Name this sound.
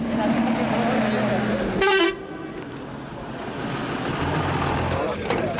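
car horn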